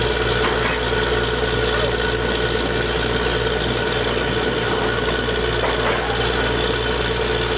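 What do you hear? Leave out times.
Truck-mounted borewell drilling rig's engine and machinery running steadily with a constant hum.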